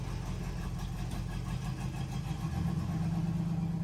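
1986 Oldsmobile Cutlass 442's V8 idling with a steady low rumble; about three seconds in, the engine note rises a little and holds as it takes a touch of throttle.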